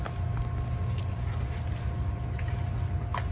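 Steady low mechanical hum with a faint steady tone over it, and a few soft clicks.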